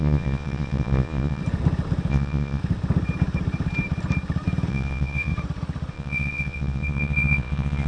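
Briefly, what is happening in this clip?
Motorcycle engine running at low speed, its firing pulses rapid and even.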